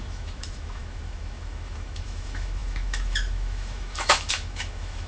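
Dry-erase marker squeaking on a whiteboard as a word is written: a few short, faint, high squeaks, then a louder cluster of quick squeaks about three and a half seconds in. A steady low electrical hum runs underneath.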